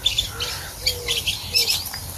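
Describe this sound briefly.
Small birds chirping, with light sloshing of lake water as a carp is released from a weigh sling at the water's edge and the sling is lifted out.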